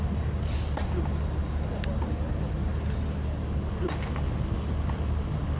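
Tennis balls struck with rackets: sharp pocks about a second in and two seconds in, and the loudest a little after four seconds in, over a steady low hum.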